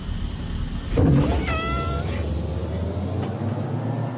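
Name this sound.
cat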